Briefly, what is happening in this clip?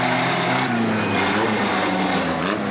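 Several stock car engines revving at once, their pitch rising and falling continuously.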